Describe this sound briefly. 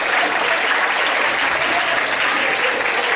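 Audience applauding, a dense and steady round of clapping.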